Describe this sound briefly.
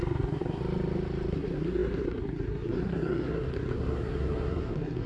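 Pit bike engine running hard while being ridden, its pitch rising and falling over and over with the throttle.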